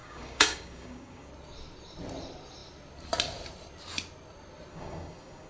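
Steel serving spoon clinking against a steel pressure cooker and plate while rice is scooped out and served, with about five sharp clinks, the loudest about half a second in, and soft scooping sounds between them.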